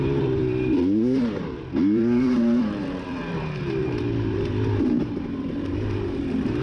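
Off-road dirt bike engine racing, revving up and down as the throttle is worked, its pitch climbing and dropping every second or two with quick swings near the end.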